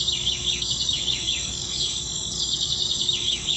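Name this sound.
rooster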